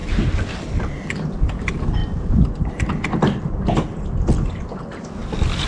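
Choppy water lapping and slapping against the side of a small fishing boat, with wind rumbling on the microphone and scattered light clicks and knocks.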